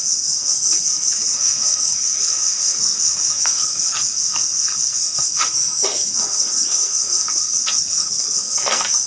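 Steady, high-pitched chorus of night insects, such as crickets, with a few light clicks and knocks; one louder knock comes about eight and a half seconds in.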